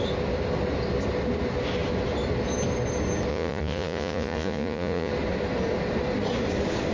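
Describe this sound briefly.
Steady interior rumble of a city bus on the move, engine and road noise with a constant hum.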